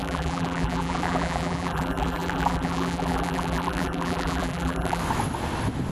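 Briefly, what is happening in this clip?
City street traffic noise with wind rumbling on the microphone.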